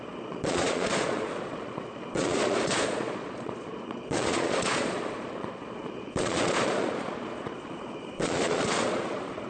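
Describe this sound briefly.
Planet X Rebellion 200-gram 25-shot consumer fireworks cake firing shot after shot, with hard-hitting breaks.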